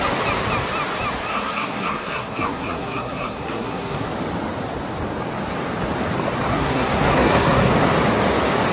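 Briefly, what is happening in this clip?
Small waves washing onto the beach, swelling and easing, with some wind. Bird calls come over it.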